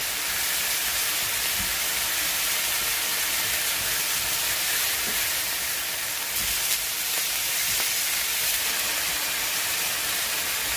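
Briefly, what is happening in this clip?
Food frying in a pan, a steady sizzling hiss with a few faint low knocks.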